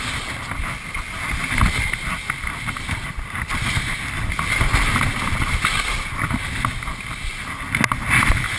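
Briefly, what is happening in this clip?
Skis scraping and carving over snow, picked up by a GoPro in its housing, a continuous rough hiss that swells and eases with the turns, with a muffled wind rush.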